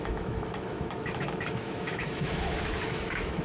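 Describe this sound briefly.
A clothes iron pushed back and forth over dry, crumpled cotton muslin: soft recurring swishes of the soleplate sliding on the cloth, with a few light clicks, over a steady background hum.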